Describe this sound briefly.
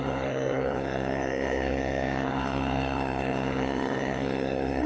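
Two small two-stroke moped engines running steadily at high revs on an uphill climb, a constant buzz with many overtones.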